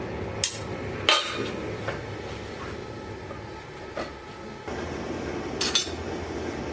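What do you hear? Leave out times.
Scattered metallic clinks and knocks from a steel sword blade and bar clamps being handled on a vise, over a steady rushing background from a running forge burner.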